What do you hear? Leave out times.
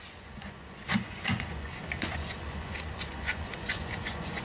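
Wooden spatula stirring melted red hard wax in a wax warmer's pot: soft sticky scraping with scattered sharp clicks.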